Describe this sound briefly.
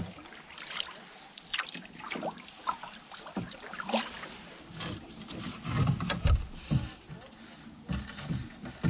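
A wooden canoe paddle working through the water in uneven strokes, with splashes and scattered knocks and bumps against the canoe.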